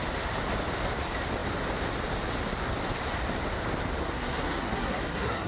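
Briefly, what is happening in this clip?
A car driving over a cobbled and gravel mountain road: a steady, loud rumble of engine and tyres, heaviest in the deep low end.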